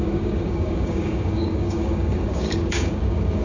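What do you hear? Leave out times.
A steady low mechanical hum.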